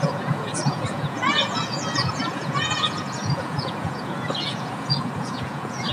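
Small songbirds chirping and singing faintly, several voices overlapping, with a quick run of repeated notes around the second and third seconds, over a low background rumble.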